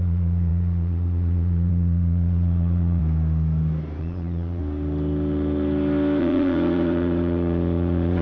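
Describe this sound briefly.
Drum feedback: miked drums feeding back through amplification into a sustained low drone.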